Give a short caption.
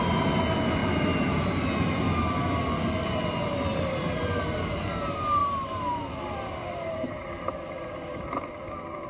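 Electric drive motor and inverter whine of a third-generation Honda Insight (i-MMD hybrid) running in EV mode with the engine off, heard from the engine bay over road noise.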